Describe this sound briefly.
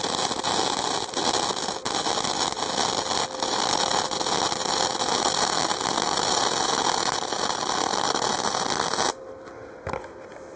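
Harbor Freight Easy-Flux 125 flux-core welder arc running a bead on thin exhaust pipe.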